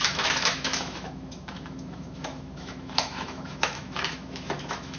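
Plastic treat pouch crinkling and rustling as it is handled, a string of irregular sharp clicks, over a steady low hum.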